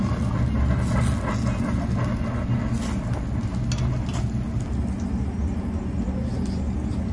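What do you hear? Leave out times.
Steady low rumble of background noise.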